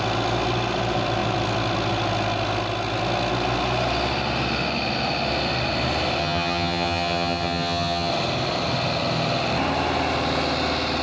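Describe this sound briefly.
Belarus tractor's diesel engine running steadily under heavy load, hauling an overloaded sugarcane trolley hard enough to lift its front wheels and blow black smoke.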